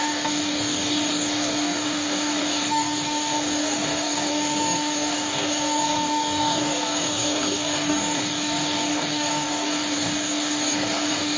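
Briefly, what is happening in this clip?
A Holztek RT1325V CNC router's spindle runs with a steady whine while its bit cuts circles through a plywood sheet. Under it comes the rushing of the dust-extraction hose drawing off the chips.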